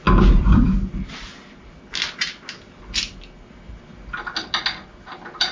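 A heavy thump as a steel wheel is set onto a VW Beetle's front hub, then scattered small metallic clicks and scrapes as its lug bolts are handled and started by hand.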